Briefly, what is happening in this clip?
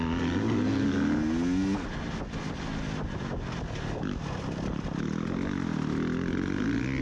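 Onboard sound of a 300 cc two-stroke enduro motorcycle being ridden hard: the engine revs climb and drop back over and over as the throttle is opened and closed through the corners.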